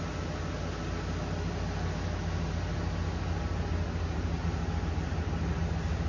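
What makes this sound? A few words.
truck engine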